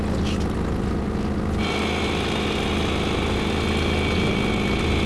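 Boat engine humming steadily. About two seconds in, a steady high whine starts: the Shimano ForceMaster 1000 electric reel's motor winding up a hooked fish.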